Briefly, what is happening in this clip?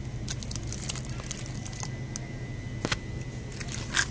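Cellophane wrapping on packaged fridge magnets crinkling as a hand handles them on a display rack, with a few sharp crackles and clicks.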